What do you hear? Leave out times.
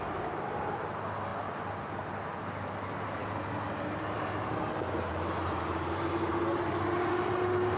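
Street traffic: cars driving past on a multi-lane road, a steady rush of tyre and engine noise.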